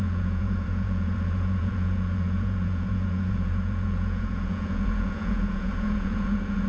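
A Cessna TTx's twin-turbocharged Continental TSIO-550 six-cylinder engine and propeller droning steadily in flight, heard inside the cockpit. The low tone shifts slightly about five seconds in.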